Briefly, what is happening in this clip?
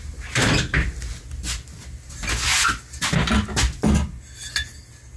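Handling noise: rustling and a handful of light knocks and clunks.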